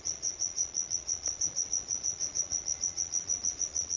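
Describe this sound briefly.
A cricket chirping steadily in a fast, even, high-pitched pulsing rhythm.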